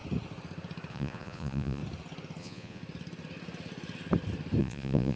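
A heavy vehicle's diesel engine running steadily at idle, with irregular low rumbling bumps on top, more of them near the end.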